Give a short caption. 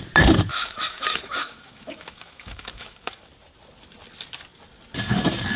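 Pestle pounding and grinding coarse salt, dried herbs and paprika in a mortar.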